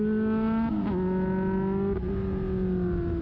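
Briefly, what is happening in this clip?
Kawasaki ZRX's inline-four engine under way, its pitch rising and falling over and over as the rider accelerates, shifts and eases off for bends, over steady wind rush.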